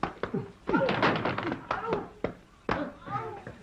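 Voices from an old film's soundtrack, broken by several sharp knocks or thuds.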